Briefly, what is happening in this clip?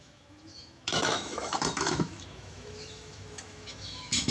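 Rice cooker's metal lid clinking and clattering against its metal inner pot as it is handled and set back on.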